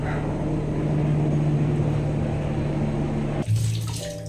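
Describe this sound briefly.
Wall tap running into a stainless steel sink while dishes are washed by hand.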